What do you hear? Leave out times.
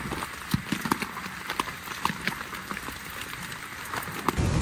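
Rain falling on a tent's fabric, heard from inside the tent.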